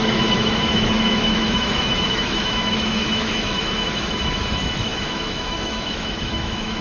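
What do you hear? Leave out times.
WAG-9 electric locomotive hauling a train of coaches past: a steady high whine over the rumble of wheels on the rails, growing louder as it approaches and passes.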